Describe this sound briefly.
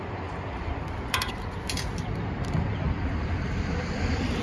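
Steady outdoor background noise with wind on the microphone.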